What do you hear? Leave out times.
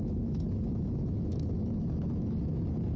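Steady low rumble of an Airbus A319's jet engines and rushing air, heard inside the passenger cabin during the climb after takeoff.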